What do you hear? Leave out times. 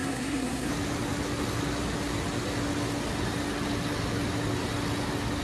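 Potato harvester running while lifting potatoes: its conveyor chains and drive make a steady mechanical clatter, along with the pulling tractor's engine.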